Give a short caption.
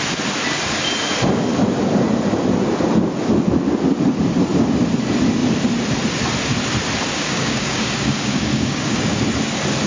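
Heavy rain pouring steadily during a thunderstorm.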